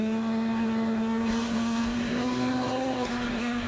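Polaris snowmobile engine running at speed, its pitch climbing slowly as it accelerates, easing off briefly about three seconds in.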